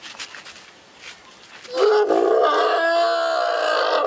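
A young Sri Lankan elephant gives one loud, wavering call about three seconds long, starting about two seconds in: a distressed call from a wounded calf held by the trunk and head for treatment.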